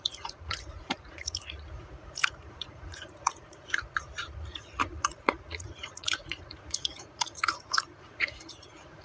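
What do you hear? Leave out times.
Baked clay roti being chewed right at a clip-on microphone: a steady run of sharp, irregular crunches and crackles as the dry clay breaks up between the teeth, with wet mouth sounds under them.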